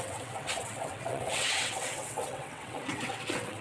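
Granulated sugar poured from a lid into an aluminium kadai: a short hissing rush of grains about one and a half seconds in.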